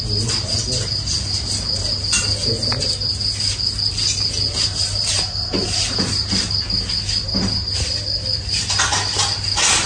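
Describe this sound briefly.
Insects chirring steadily at a high pitch, with a low hum beneath and a few sharp taps.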